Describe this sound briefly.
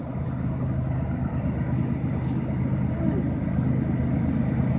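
Approaching CSX freight train led by diesel locomotives, its rumble growing steadily louder.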